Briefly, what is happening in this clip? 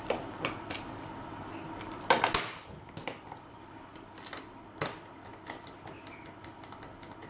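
Handling clicks and knocks of a plastic wall switch plate and its wires being fitted.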